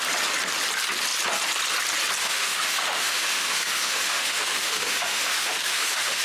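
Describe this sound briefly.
Hail and rain pelting down hard, a dense, steady hiss of countless small hailstone impacts.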